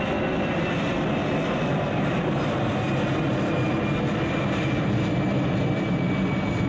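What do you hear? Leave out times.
Twin-engine Airbus A320-family jet airliner climbing out after takeoff.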